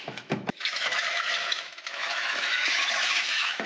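Rusted sheet steel of a Land Rover Series IIA's rotten floor being broken away: a few sharp cracks, then a long crunching scrape.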